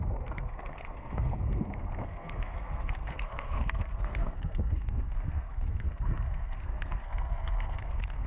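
Underwater sound picked up by a submerged camera: a steady, muffled water rumble and gurgle with many scattered small clicks and pops.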